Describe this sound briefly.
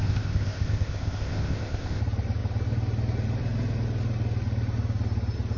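Suzuki Vinson quad's engine running steadily under the rider while trail riding.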